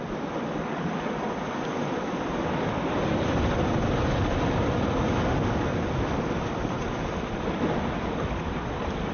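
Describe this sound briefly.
Ocean surf washing in among rocks onto a sandy beach.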